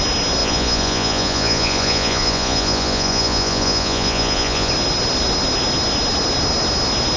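Steady outdoor background hiss with a constant thin high whine, as picked up by a trail camera's microphone; a few faint, brief bird chirps come about a second in.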